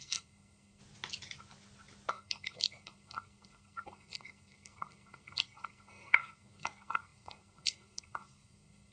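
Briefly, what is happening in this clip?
A stick stirring thick two-part epoxy resin and hardener in a plastic cup: irregular scrapes and clicks against the cup wall as the two parts are mixed together.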